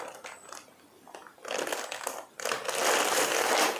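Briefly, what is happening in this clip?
Crinkling and rustling of a brown paper courier bag being handled and turned over.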